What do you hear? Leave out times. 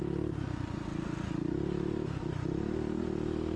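Mini bike's small single-cylinder engine revving up and down under throttle while being ridden.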